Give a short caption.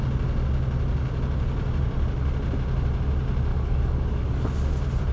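A city bus heard from inside the cabin while under way, its engine and drivetrain giving a steady low drone over road noise. The pitch and loudness hold even, as at a steady cruising speed, with a few faint light rattles or hisses.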